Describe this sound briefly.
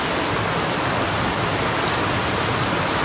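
Rain falling on a shallow mountain stream: a steady patter thick with individual drops splashing onto the water.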